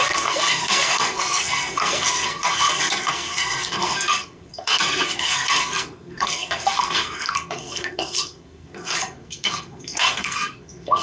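A spoon stirring syrup in a metal saucepan, scraping and clinking against the pot's sides and bottom, with a few brief pauses. It is mixing red food colouring into tamarind and plum sharbat syrup.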